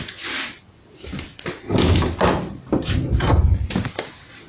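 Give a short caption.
Knocks and thuds on old wood in a small room.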